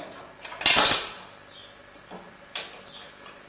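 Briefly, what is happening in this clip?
Metal tools and steering parts of a Wolf Garten ride-on mower clinking and scraping under hand work, in about half a dozen separate clatters.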